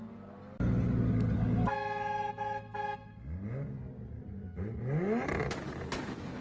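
A loud burst of car engine noise, then a horn sounding several notes at once for about a second. Then a Toyota Supra's engine is revved in quick rising sweeps, with two sharp cracks from the exhaust near the end.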